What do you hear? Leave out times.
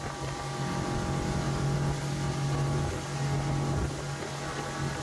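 Outboard motor on a Hurricane 217 deck boat running steadily at planing speed, a steady engine drone over the rush of water, with some wind buffeting the microphone.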